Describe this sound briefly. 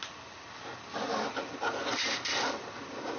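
Soft craft-table handling sounds: a few light clicks.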